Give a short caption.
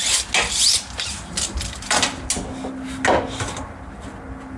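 A steel tape measure and marker are handled against a sheet-metal door pillar, giving three sharp clicks and taps.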